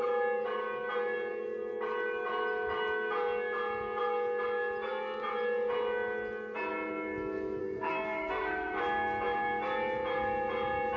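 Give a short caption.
Church bells ringing, many notes struck in quick succession and overlapping.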